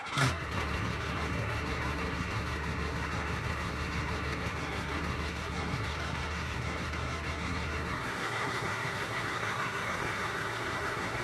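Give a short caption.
First-gen Cummins 12-valve 5.9 L inline-six diesel.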